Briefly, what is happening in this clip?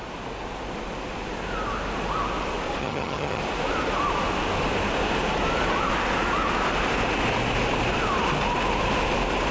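Steady rush of flowing river water fading in.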